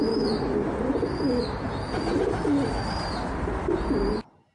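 A flock of feral pigeons cooing, many coos overlapping over a steady low rumble. The sound cuts off suddenly about four and a half seconds in.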